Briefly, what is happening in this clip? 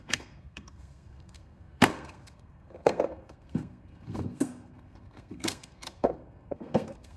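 Hard plastic parts of a children's ride-on toy car being pried and handled.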